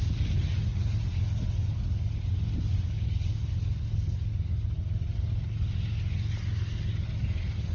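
Diesel freight train rolling by with a steady low rumble, and a faint thin tone entering about halfway through.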